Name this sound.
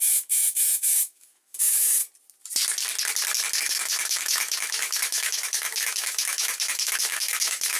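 spray can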